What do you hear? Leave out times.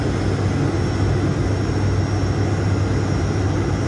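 Steady drone inside the cockpit of an ATR 72-600 turboprop in flight on approach: its Pratt & Whitney PW127M engines and propellers give a strong low hum under a broad rushing noise, with a thin high whine above.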